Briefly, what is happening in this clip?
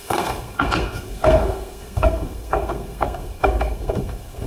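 Hand screwdriver driving the mounting screws of a GFCI outlet into its electrical box.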